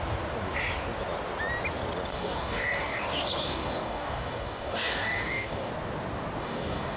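A few short whistled bird calls, one rising and wavering near the middle, over a steady low background rumble.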